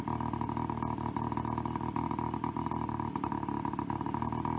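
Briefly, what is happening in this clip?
Babetta 210 moped's small two-stroke single-cylinder engine idling low with a touch of throttle, running steadily through an Akrapovič silencer.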